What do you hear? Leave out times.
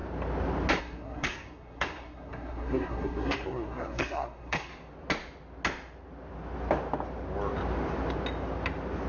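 Hammer blows on the steel U-joint yoke of a bush hog driveshaft: a few scattered strikes.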